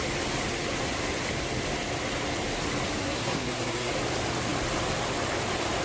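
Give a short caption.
Small mountain stream cascading over mossy rocks: a steady, loud rush of water.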